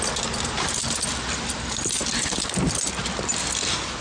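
A bunch of keys jangling and clinking as someone gets into a car's driver's seat, with a couple of louder knocks about two seconds in and again about a second later.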